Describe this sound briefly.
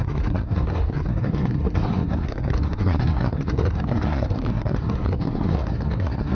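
Wind rushing over the microphone of a Honda Gold Wing GL1800 cruising at highway speed, with engine and road noise underneath. Loud and steady, with no changes.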